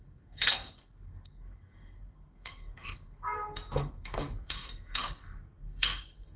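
Spatula scraping and stirring a thick grated-turmeric-and-pea mixture in a nonstick kadai: a string of separate scrapes and knocks against the pan, about eight in all, with one brief ringing clink a little before the middle.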